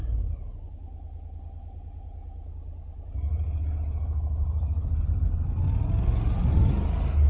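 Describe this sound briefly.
Honda NC750X motorcycle's parallel-twin engine under way.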